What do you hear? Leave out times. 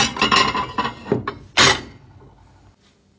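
Ceramic plates and bowls clinking and clattering as they are set down and stacked on a cupboard shelf, in repeated short bursts with pauses between them.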